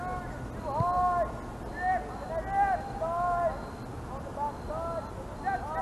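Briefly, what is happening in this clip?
Distant, indistinct voices of players and spectators calling and shouting across an open soccer field, over a steady low rumble.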